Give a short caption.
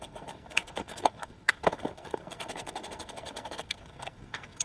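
A hand ratchet clicking in quick runs and metal tools clinking while the floorboard cover bolts of a Honda Ruckus scooter are undone.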